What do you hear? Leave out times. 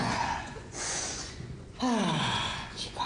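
A man's wordless vocal and breath sounds: a gasp, a breathy hiss.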